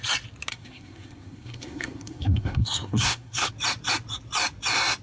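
Aerosol carburettor cleaner hissing through its extension straw into the passages of a mower carburettor: a quick spray at the start, then a run of short bursts from about halfway, the last one longer. The bursts blast the jets and drillings clear.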